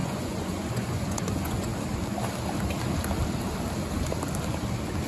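Steady rush of flowing river water, with an unsteady low rumble underneath and a few faint scattered ticks.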